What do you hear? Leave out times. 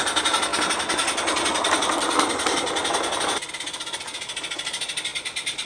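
Garden-scale live-steam model locomotive and its coaches running along the track, a fast steady rattle of exhaust beats and wheels on rail that shifts in pitch as the train passes close by. The sound changes abruptly a few times.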